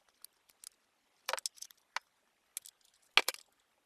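Hands handling a plastic power strip and its cord: scattered light clicks and short rustles, with a louder cluster about three and a half seconds in.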